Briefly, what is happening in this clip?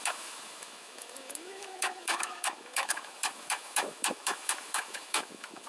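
Hand staple gun driving half-inch staples through hardware cloth into a wooden 1x2 frame.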